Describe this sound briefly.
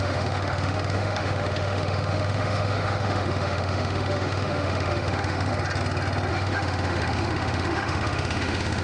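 Swaraj Code mini tractor's single-cylinder diesel engine running steadily under load as it drives a rotary tiller through the soil.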